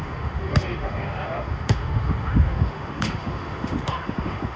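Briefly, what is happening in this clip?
A volleyball being passed back and forth in a pepper drill.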